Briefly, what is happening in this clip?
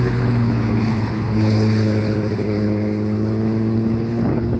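Motorcycle engines passing through a hairpin bend, one bike after another, their pitch falling as riders roll off and rising again as they accelerate out of the turn.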